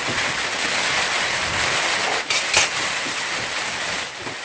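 Steady hiss of rain falling, with two sharp clicks of a spoon against a metal bowl a little past halfway.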